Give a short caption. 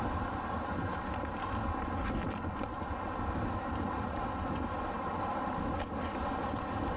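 Gusty wind buffeting the microphone over the steady drone of a Boeing 737's jet engines on final approach, with a couple of brief knocks late on.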